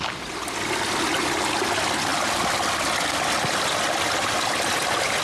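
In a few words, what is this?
stream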